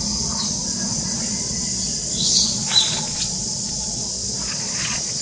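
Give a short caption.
Steady high drone of forest insects.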